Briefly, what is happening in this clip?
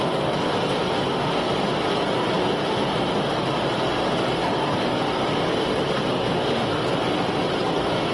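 Ocean surf: a dense, steady rush of breaking waves with no single wave standing out.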